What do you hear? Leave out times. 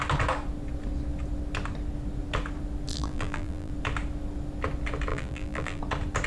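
Computer keyboard keystrokes.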